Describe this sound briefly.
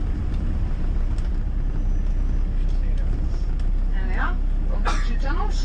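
Minibus engine and road noise heard from inside the cabin: a steady low rumble while the bus drives down a steep, narrow road.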